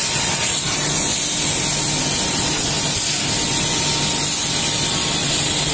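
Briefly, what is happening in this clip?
Machinery running steadily with a loud hiss, a constant whine and a low hum, broken by a few brief dips.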